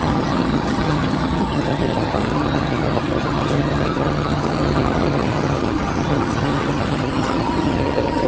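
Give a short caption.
Dense, steady experimental noise-drone texture: a rumbling wash of noise with short faint tones drifting through it.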